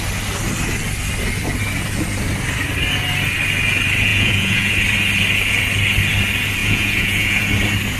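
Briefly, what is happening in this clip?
Small motorboat's engine running steadily at speed, a constant low drone, under the rush of water and spray along the hull.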